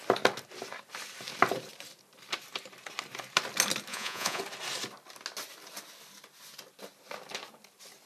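Sheets of printed paper rustling as they are handled and flipped through, with many sharp clicks and knocks; busiest and loudest in the first half, fainter after that.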